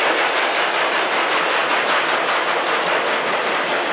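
Freight train's loaded flatcars rolling past close by: steady wheel-on-rail noise with a quick run of clickety-clack from wheels crossing rail joints in the middle.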